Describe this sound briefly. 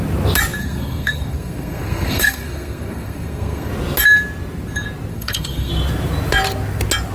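Hammer blows on steel forging tools and the anvil while a red-hot axe head is shaped.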